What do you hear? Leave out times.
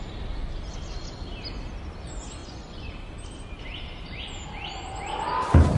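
Outdoor ambience.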